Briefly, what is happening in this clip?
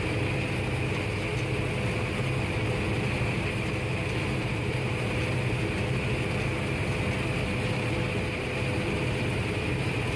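Claas Mercator 75 combine harvester at work cutting barley, heard from inside the cab: the steady drone of its engine and threshing machinery.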